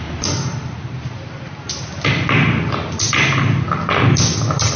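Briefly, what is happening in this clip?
Balls rolling down grooves cut in a fibreboard marble-run track, each clacking into the row of balls queued against a wooden stop block.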